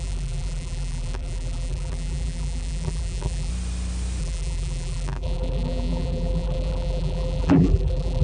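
Steady hiss and low hum, then near the end a single loud knock as two plastic toy trucks collide, followed by a couple of softer knocks.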